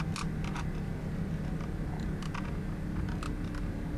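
Scattered light clicks from operating a computer, about nine short ticks spread unevenly over a low steady hum.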